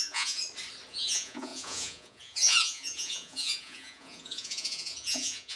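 Small parrots chattering and squawking in quick, harsh, high-pitched bursts.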